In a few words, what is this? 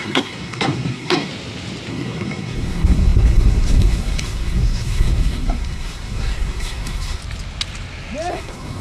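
mallet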